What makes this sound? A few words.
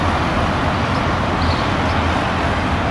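diesel railcar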